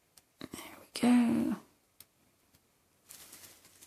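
A person's short breathy whisper, then a brief hummed "mm" held on one pitch about a second in, the loudest thing here. Near the end, a soft rustling hiss.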